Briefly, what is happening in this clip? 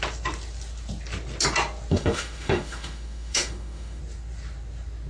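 Kitchen utensils and cookware knocking and clattering: a scattered run of light knocks.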